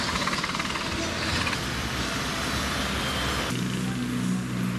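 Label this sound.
engine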